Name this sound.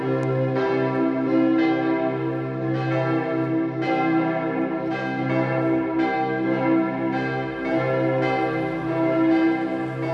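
church bell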